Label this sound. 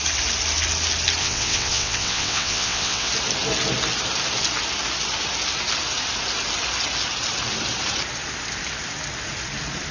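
rain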